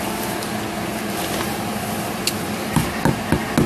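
Four quick sharp knocks, a plastic doll tapped against a hard floor as it is walked in. Before them, for about three seconds, there is only a faint steady room hum.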